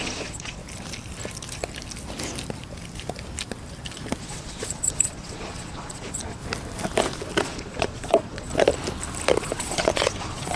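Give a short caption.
Doberman chewing a raw frozen pig's foot: irregular crunches and cracks of teeth on bone and frozen meat.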